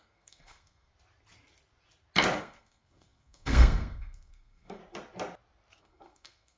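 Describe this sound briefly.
Small plastic packets handled and cut open with scissors.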